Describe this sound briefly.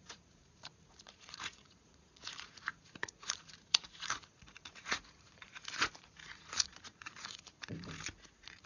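Thick slime being pressed, peeled out of its plastic container and squeezed by hand, giving sticky crackling and popping clicks.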